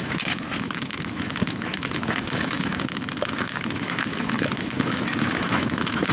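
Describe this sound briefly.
Wood campfire crackling and popping with many sharp snaps.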